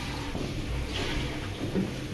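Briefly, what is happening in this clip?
Thin fish broth with potatoes and tomatoes boiling in a karahi, a steady bubbling and fizzing.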